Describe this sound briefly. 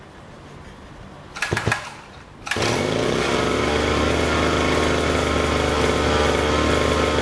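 Small petrol lawn-mower engine being started.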